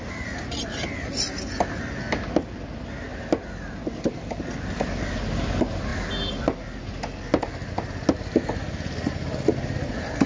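Large knife working on a diamond trevally on a wooden cutting block: irregular sharp knocks of the blade against fish and wood. Road traffic runs underneath.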